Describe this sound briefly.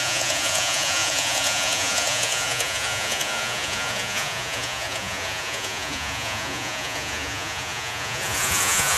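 KATO N-gauge 211 series model train running on track.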